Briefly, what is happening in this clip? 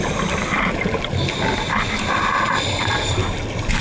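Underwater sound of a scuba diver breathing through a regulator: hissing inhalations and bubbling, gurgling exhalations.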